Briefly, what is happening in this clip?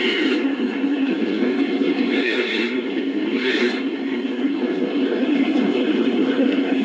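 Lionel O scale Grand Trunk Western SD40 model diesel locomotives running with their onboard sound.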